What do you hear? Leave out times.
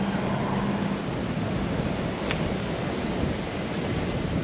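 Wind rumbling on the microphone, an even rushing noise.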